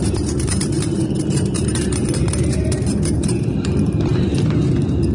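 Metal spoon clicking and scraping against small glass bowls while chopped garlic is tipped into butter and stirred: a run of light, irregular clicks and clinks.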